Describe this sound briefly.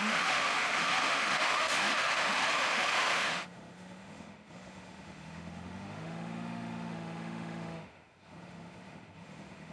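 Volvo 740 engine revving hard and loud.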